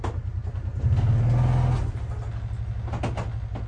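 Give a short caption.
Side-by-side UTV engine running at low speed, swelling in several short surges of throttle as the machine creeps forward.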